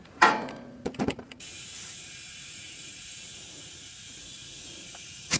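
Clatter and clicks as a portable air compressor's hose and chuck are handled and pressed onto a trailer tire's valve stem, then a steady hiss of air flowing into the badly underinflated tire for about four seconds, ending in a sharp click.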